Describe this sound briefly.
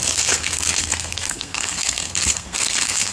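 Clear plastic packaging bag around a coiled cable crinkling as it is handled.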